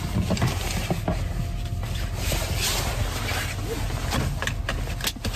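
Low steady rumble of a car being driven with its engine still cold, heard inside the cabin, with rustling and sharp knocks from a handheld phone being moved about.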